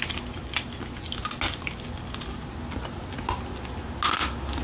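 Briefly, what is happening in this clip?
Eating crawfish by hand, close to the microphone: shells cracked and peeled with fingers, and chewing. Irregular sharp clicks and snaps, with a few longer crackly stretches.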